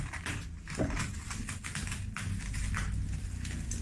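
Plastic bubble wrap crinkling and crackling with irregular sharp clicks as it is slit with a utility knife and peeled back, over a low steady hum.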